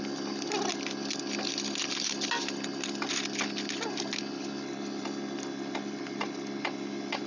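Metal clinks and taps of hands and tools working on a dismantled tractor engine: a dense run of sharp knocks in the first half, then occasional single clicks, over a steady low hum.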